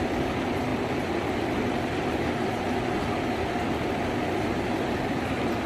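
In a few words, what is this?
background noise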